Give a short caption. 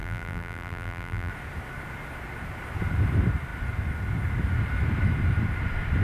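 Boeing 747 Shuttle Carrier Aircraft's four turbofan jet engines at low power as it rolls slowly along the runway after landing: a steady rumble that swells and fades, with a thin steady whine above it.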